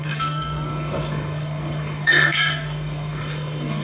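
Small metal spoon clinking against a metal water cup as the ritual sips of water are taken: a light clink about a quarter second in, then a sharp, louder clink that rings briefly a little after two seconds. A low steady hum runs underneath.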